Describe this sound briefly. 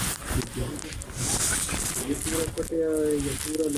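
Muffled, indistinct voices mixed with rustling, scraping handling noise and bursts of hiss, as from a covered or pocketed phone microphone rubbing against fabric or fingers.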